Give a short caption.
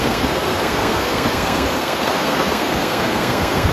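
Steady rush of a fast-flowing river, an even roar of water with no change in level.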